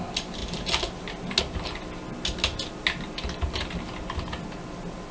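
Typing on a computer keyboard: irregular, quick keystrokes.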